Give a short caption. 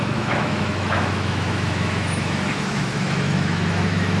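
Street traffic.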